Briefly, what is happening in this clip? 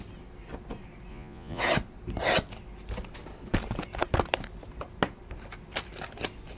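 Hands handling a cardboard box of trading cards and a foil card pack: rubbing, crinkling and tearing in scattered short bursts, with a few light clicks.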